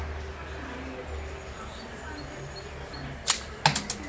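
A Discovery 100 recurve training bow shot near the end: two sharp knocks about a third of a second apart, the string's release and then, louder, the arrow striking the target, over a steady low rumble.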